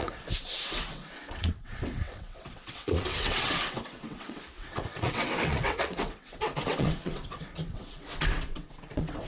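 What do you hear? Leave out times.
A large cardboard bike box being carried and handled, with rustling and scraping, footsteps and irregular knocks.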